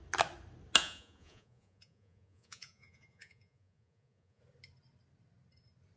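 Two sharp knocks about half a second apart, then a few faint taps and light clinks, one with a short ringing tone, as of utensils handled against kitchen ware.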